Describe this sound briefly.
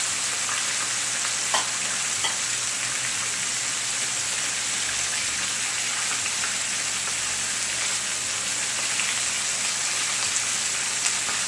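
Pieces of seasoned butterfish sizzling steadily in hot oil in a frying pan.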